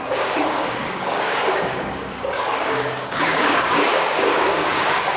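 Water sloshing and splashing as someone wades through a flooded concrete corridor. It eases slightly in the middle and grows louder again from about three and a half seconds in.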